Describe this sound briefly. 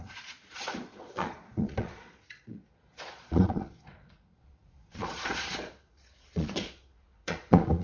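A long metal ruler with a spirit-level handle being moved and set down on a paper-covered board.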